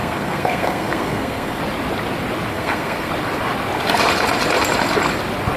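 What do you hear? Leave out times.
Steady hiss of a shallow stony river flowing.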